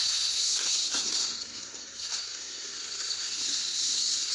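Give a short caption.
Small electric motors and plastic gearboxes of two battery-powered toy trains whirring steadily as they push against each other head to head, with a few sharp plastic clicks.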